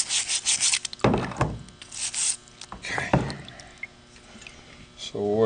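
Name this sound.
scrub brush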